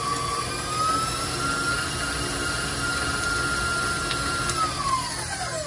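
Tilt-head stand mixer's motor running as it creams butter and peanut butter, a pretty loud steady whine. Its pitch steps up about half a second in as the speed is raised, then falls away over the last second and a half as the mixer is switched off and spins down.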